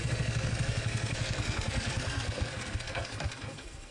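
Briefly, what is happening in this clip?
Small river boat's engine running steadily with a fast, even pulsing beat.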